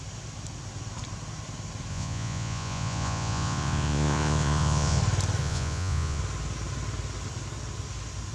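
A motor vehicle, such as a motorbike, passing by unseen: a low engine drone that swells to its loudest about halfway through and then fades.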